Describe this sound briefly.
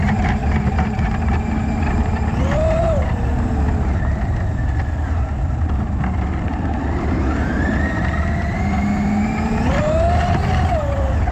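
On-board sound of a Traxxas UDR electric RC desert truck driving over gravel: its brushless motor and drivetrain whine, rising and falling in pitch with the throttle, over tyre and gravel noise and a heavy low rumble.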